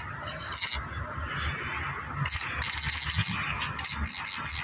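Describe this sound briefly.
Fishing reel on a pen rod clicking in rapid bursts while a hooked fish is reeled up out of the canal.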